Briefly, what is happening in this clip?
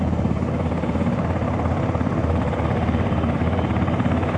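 Airbus Helicopters H160 in flight, its twin Safran Arrano turboshaft engines and main rotor giving a steady, fast blade chop that holds at an even level.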